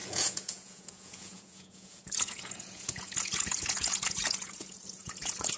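Water pouring from a plastic bottle into a bowl already holding liquid, the stream splashing into it; the pour gets going in earnest about two seconds in.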